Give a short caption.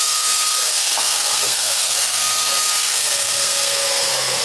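High-speed electric power tool running in long bursts, a steady whine over loud hissing noise. It starts and stops a few times, and in the last burst the whine falls in pitch as the motor winds down before it cuts off.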